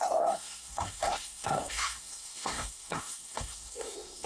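Spatula stirring and scraping chopped zucchini and potato in a frying pan, in irregular strokes about twice a second, with the vegetables sizzling in oil.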